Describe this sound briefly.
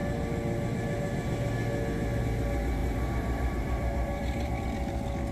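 Diesel locomotive engine idling close by with a steady low rumble.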